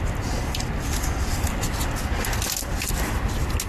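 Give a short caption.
Light clicks and rattles of a plastic dipstick handle and metal dipstick tube being worked into place by hand, over a steady low rumble.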